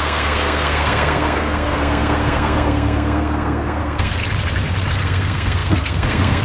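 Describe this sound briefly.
Toyota Land Cruiser 80 series' straight-six engine running under a broad rushing noise, both growing steadily louder throughout.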